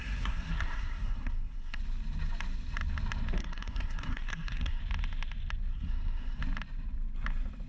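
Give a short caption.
Car engine revving up and down as the car accelerates, brakes and turns through an autotest course, heard from a camera mounted outside the driver's door. Throughout there is heavy rumble and crackle from the tyres on the loose dirt surface.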